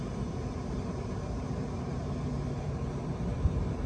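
A steady low rumble with a faint hum, and a couple of short knocks near the end.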